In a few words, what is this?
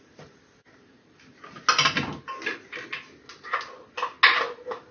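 kitchen utensils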